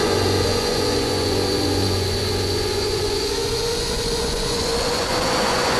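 Brushless motors and tri-blade propellers of a 5-inch FPV racing quad whining steadily, heard through its onboard camera. The pitch rises slowly around the middle as the quad climbs.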